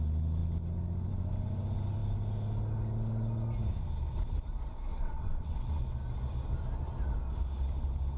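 Car engine and road rumble heard from the moving car: the engine's pitch rises steadily for about four seconds as it accelerates, drops abruptly with a short click as it shifts up, then runs steadily.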